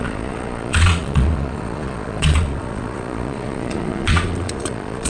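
Computer keyboard keystrokes while typing code: a handful of scattered key presses in small clusters, with pauses of a second or more between them.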